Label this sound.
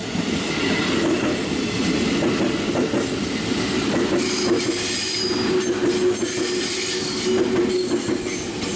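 train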